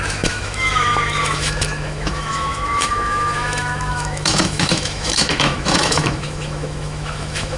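Two drawn-out, wavering animal calls, each a second or two long and sliding slightly down in pitch. These are followed about halfway through by a cluster of knocks and clatter as a small solar panel is propped against a metal fence railing.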